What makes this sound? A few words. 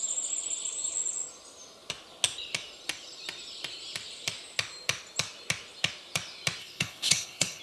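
tent stake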